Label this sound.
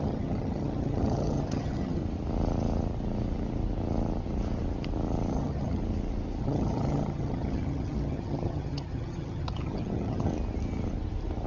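cat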